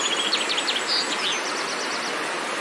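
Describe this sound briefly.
Waterfall cascading over rocks, a steady rush of white water.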